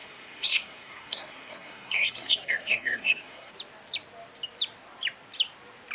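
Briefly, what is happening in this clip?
Caged male greater green leafbird (cucak hijau) singing a string of sharp, varied chirps and whistles.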